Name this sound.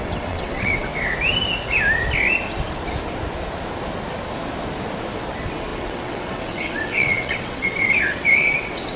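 bird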